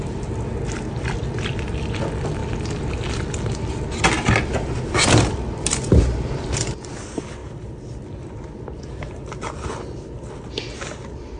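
Potting mix being handled in a plastic seed tray: scattered scrapes and knocks, the loudest a thump about five and a half seconds in, over a steady hiss that eases about six and a half seconds in.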